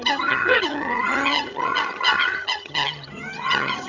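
A flock of Eurasian coots calling over one another: many short, overlapping calls and clicks with no break.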